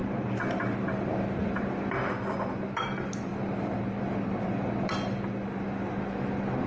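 Metal cutlery clinking against a dinner plate and an open sardine tin while eating: about six sharp clinks, the loudest about one and a half seconds in. A steady low hum runs underneath.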